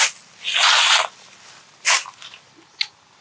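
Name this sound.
dry leaves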